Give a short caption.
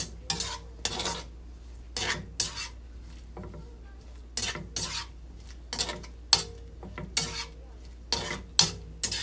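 Diced pork sizzling in oil in a nonstick wok.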